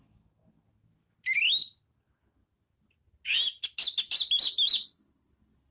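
Orange-headed thrush singing. A short rising whistle comes first. About a second and a half later follows a longer phrase that opens with a rising whistle and breaks into a rapid run of high notes.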